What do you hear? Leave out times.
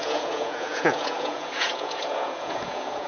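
Small cement mixer running, its drum turning and churning mortar: a steady mechanical hum with scattered scrapes and knocks.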